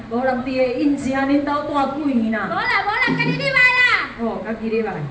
Taiwanese Opera, Zoom H4n + Soundman OKM II